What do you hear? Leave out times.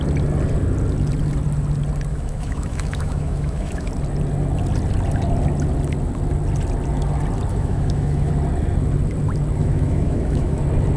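Small choppy waves lapping and splashing close to the microphone, over a steady low rumble.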